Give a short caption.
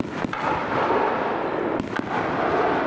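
Aerial fireworks display going off.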